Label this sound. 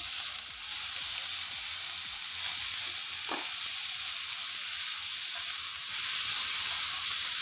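frying vegetables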